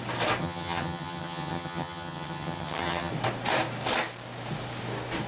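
Sheet-metal DVR cover sliding down onto its chassis: short metallic scrapes and clicks as it slides and catches into place, two in the first second and a quicker cluster of about five around three to four seconds in. A steady low hum sits underneath.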